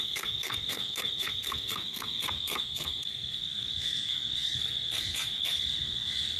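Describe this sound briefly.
A steady high-pitched insect drone.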